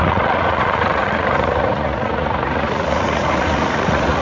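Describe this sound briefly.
Coast Guard MH-65 Dolphin helicopter hovering low over the water.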